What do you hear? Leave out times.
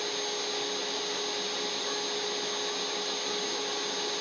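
CNC router spindle running steadily while its bit carves a foam nose cone. It makes an unbroken whine over a rushing noise, with no pauses or changes in speed.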